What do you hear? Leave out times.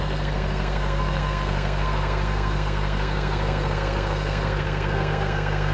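Bobcat skid steer engine running steadily as the machine moves onto the trailer.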